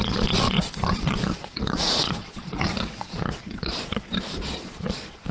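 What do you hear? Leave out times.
Domestic pigs grunting and snuffling at close range, in short irregular bursts.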